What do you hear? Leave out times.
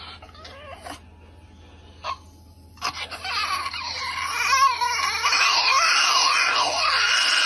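Small dog vocalizing.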